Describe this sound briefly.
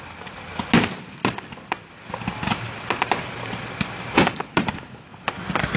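Fireworks going off: a rapid, irregular string of sharp bangs and crackles.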